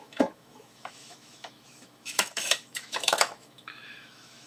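Handling clatter on a workbench: irregular sharp clicks and knocks as a benchtop heating plate is shifted and a plug-in power meter and its cable are set down, with a quick run of knocks in the middle.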